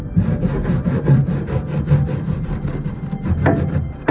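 Stiff hand brush scrubbing the ribbed steel slide rails of a vintage Snap-on toolbox in quick back-and-forth strokes, about three a second, with two sharper knocks near the end.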